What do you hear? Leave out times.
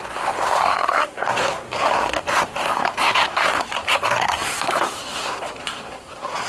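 Scissors cutting through a sheet of paper.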